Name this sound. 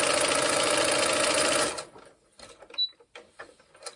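sewing machine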